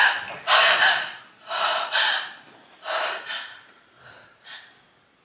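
A woman's acted, frightened gasping breaths, a quick series of sharp inhales and exhales that grow fainter and further apart until they die away about four and a half seconds in.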